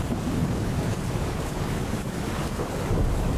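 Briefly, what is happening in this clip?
Heavy rain pouring steadily.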